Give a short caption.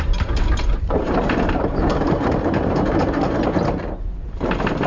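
Anchor chain clanking and rattling on a boat's anchor windlass gypsy.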